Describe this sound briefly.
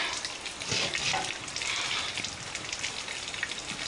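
A steady hiss like running water, with a few sharp knocks and clatters.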